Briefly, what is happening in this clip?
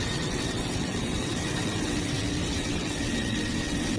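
A CNC optimizing cross-cut saw line running: a steady mechanical hum and whir of motors.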